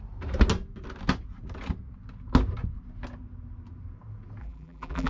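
An RV refrigerator's freezer door being opened and handled: a series of sharp clicks and knocks, the loudest about two and a half seconds in and a quick cluster near the end.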